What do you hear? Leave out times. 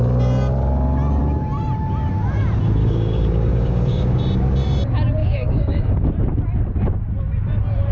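Cars and trucks passing close by on a busy road, a steady low rumble of engines and tyres.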